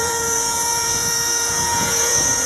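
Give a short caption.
Razor 400 RC helicopter's brushless electric motor and main rotor running steadily in flight, a high, drill-like whine with a constant pitch.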